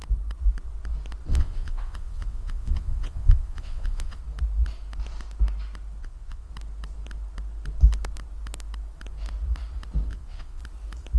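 Lego plastic pieces being handled and pressed together: many light, irregular clicks over low thumps of hands working on the table.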